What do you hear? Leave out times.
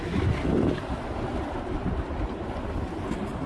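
Erupting fissure cone roaring steadily as it throws up lava fountains, like distant surf, with wind buffeting the microphone.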